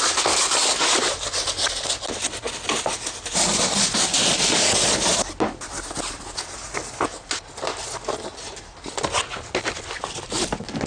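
Metal heat shields and plastic underbody cover pans being scrubbed and wiped down with degreaser: rubbing and scraping with many small clicks, and two longer stretches of loud hiss, one about half a second in and one from about three and a half to five and a half seconds in.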